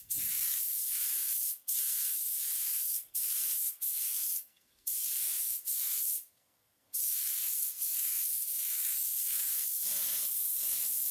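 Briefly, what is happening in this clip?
Air spray gun with a suction-feed cup hissing as it sprays acrylic paint, in long bursts broken by about a dozen brief gaps where the trigger is let off.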